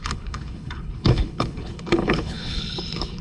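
Handling noises as a just-caught crappie is brought into the boat: scattered clicks and knocks with one sharp thump about a second in, over a low steady rumble.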